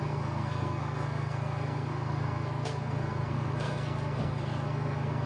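Steady low machine hum that starts abruptly about a third of half a second in and holds even, with a faint click about halfway through and another near the end.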